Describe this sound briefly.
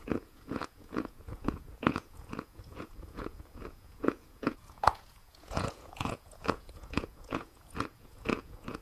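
Close-miked chewing of large chunks of white sugar.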